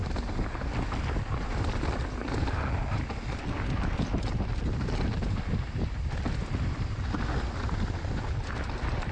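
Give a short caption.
Wind buffeting the microphone as a mountain bike rolls down a rocky dirt trail, with tyres crunching over gravel and small knocks and rattles from the bike.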